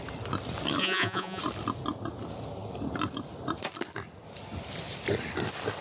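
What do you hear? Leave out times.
Feral hogs squealing and grunting close by, with a few sharp snaps of a compound bow being shot and rustling of dry grass.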